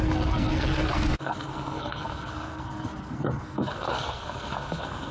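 A loud low rumble with a steady hum, which cuts off suddenly about a second in. Then a hooked fish splashes and thrashes at the water surface, with two sharp splashes close together a little past the middle.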